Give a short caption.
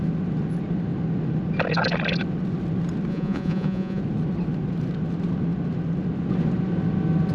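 Steady drone and low hum inside an Airbus A319 cabin parked at the gate before engine start: the aircraft's air conditioning and ventilation running.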